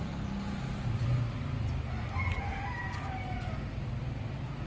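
A rooster crowing once, faintly, starting about two seconds in and lasting over a second, over a steady low hum.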